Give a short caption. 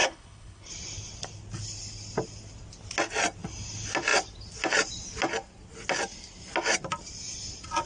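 Chef's knife slicing white button mushrooms on a wooden chopping board.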